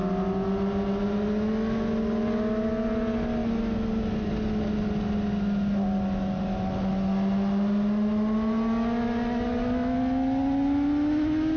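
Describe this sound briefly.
BMW S1000RR inline-four engine running under way, its note rising and falling slowly with the throttle.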